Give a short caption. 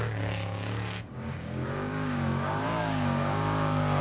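Desert off-road race trucks (trophy trucks) passing one after another on a dirt course, their engines revving up and down as they accelerate through. The sound breaks off abruptly a few times between passes.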